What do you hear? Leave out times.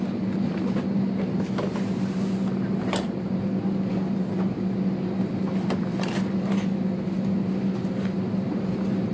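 Steady hum of an Airbus A320's cabin air system with the plane parked at the gate, one low tone running through it unchanged. Scattered short clicks and knocks from a bag and seat fittings being handled.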